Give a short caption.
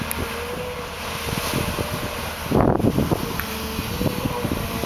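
Diesel engine of a Volvo EC210 excavator running under load, with a hydraulic whine that comes and goes as the boom and bucket move. Several sharp knocks and clatters stand out over the engine.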